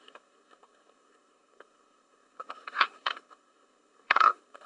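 Small clicks and scrapes of a USB adapter plug being worked into a Raspberry Pi Zero W's tight micro-USB port by hand. A louder cluster of clicks comes about three seconds in, and a brief louder noise just after four seconds.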